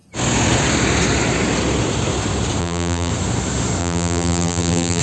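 A convoy of heavy Tata diesel dump trucks on the road: a steady low engine drone under loud road noise, starting abruptly about a third of a second in.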